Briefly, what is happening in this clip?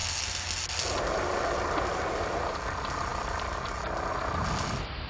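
Fizzing, crackling hiss of showering sparks over a low steady hum.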